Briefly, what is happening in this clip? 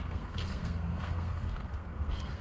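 Footsteps on concrete, a few soft steps spaced unevenly, over a low steady rumble.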